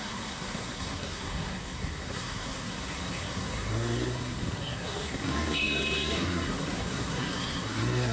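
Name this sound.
scooter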